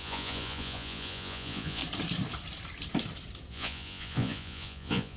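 Wet slaps and thuds of freshly caught tilapia being tipped from a cooler onto a concrete floor: four sharp knocks about halfway through, over a steady hiss.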